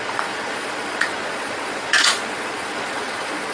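A few small plastic clicks as the pieces of a clear plastic articulated figure stand are handled and fitted, the loudest just after two seconds in, over faint room hiss.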